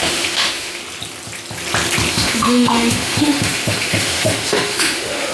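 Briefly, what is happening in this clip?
A hand smacking the bottom of an upside-down ketchup bottle, several sharp slaps at uneven intervals, to knock out ketchup that won't flow. A pan of stew bubbles underneath.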